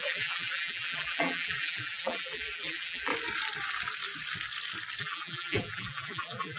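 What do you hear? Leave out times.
Tomato purée and masala sizzling in hot oil in a pan, a steady hiss that slowly dies down.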